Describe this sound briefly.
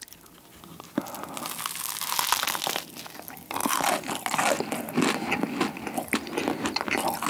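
Close-miked biting and chewing of a pretzel-topped macaron.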